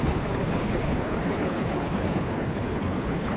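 Steady rush of fast river water running over a low concrete spillway.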